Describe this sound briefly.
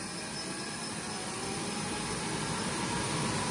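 Homemade jet engine being spun up by its starter motor: a rushing blast of air from the exhaust with a whine that rises steadily in pitch as the turbine speeds up, growing louder throughout.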